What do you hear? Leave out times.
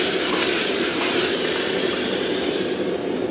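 A red-hot forged steel axe head being quenched to harden it.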